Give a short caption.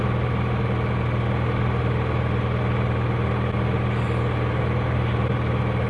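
An engine idling steadily with a low, even hum.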